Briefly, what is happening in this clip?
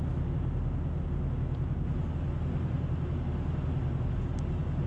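Steady engine and tyre drone of a Honda car driving on the road, heard from inside the cabin.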